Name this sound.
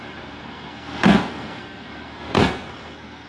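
sheet pan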